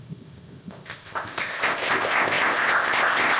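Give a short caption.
Audience applauding.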